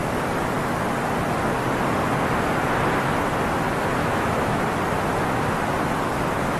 Caminho Lagoinha, Portugal - Lagoa Funda
This lagoon is located within the volcanic caldera of the Sierra de Santa Bárbara at about 900 meters altitude. It is surrounded by a varied endemic vegetation of Macaronesia. A windy day.
Recorded with Zoom Hn4 Pro.
27 September 2019, 11:06